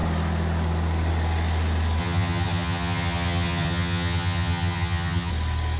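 Türk Fiat farm tractor's diesel engine running with a steady low note, loud and close, as it slowly tows a loaded trailer past.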